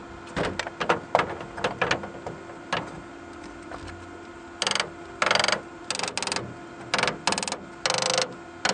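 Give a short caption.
Cordless power driver sinking screws into a wooden brace in a series of short runs.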